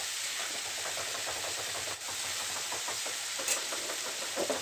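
Diced potatoes frying in oil and spices in a nonstick kadai, sizzling steadily while a spatula stirs them, with small scraping ticks throughout.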